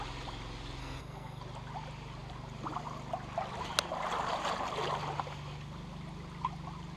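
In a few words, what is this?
river water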